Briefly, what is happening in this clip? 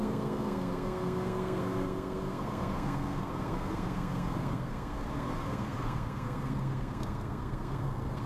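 Opel Astra F GSI's 2.0-litre eight-valve four-cylinder engine running under load, heard from inside the cabin.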